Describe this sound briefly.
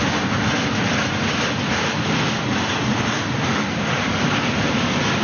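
Wagons of a long mixed freight train rolling past at speed.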